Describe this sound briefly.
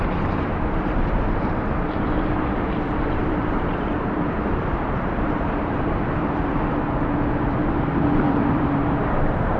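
Jet airliner engine noise.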